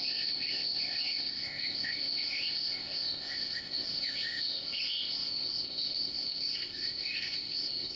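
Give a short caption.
Crickets chirring continuously at a high pitch, with scattered short bird chirps over them.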